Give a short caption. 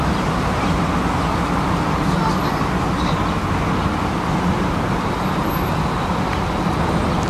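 Tram running along its track: a steady rumble and hiss of the car in motion.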